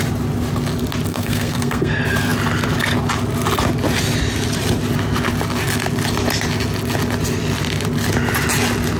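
Packaging being handled and unwrapped: steady crinkling and rustling with many scattered sharp crackles and clicks.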